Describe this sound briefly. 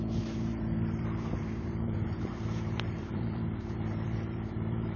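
Boat engine running steadily at an even, unchanging speed, a constant low hum.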